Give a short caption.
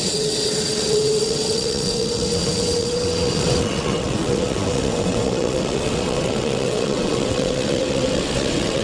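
Jet engines of a Boeing 787-9 airliner, Rolls-Royce Trent 1000s, running as it lines up on the runway.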